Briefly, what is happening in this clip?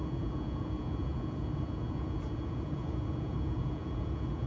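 Steady in-flight cabin roar of a Boeing 737 MAX 8 heard from a window seat beside its CFM LEAP-1B engine.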